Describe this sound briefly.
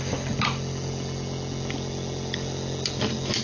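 Steady low electrical hum from a bench motor and power-supply setup, with scattered light clicks and taps.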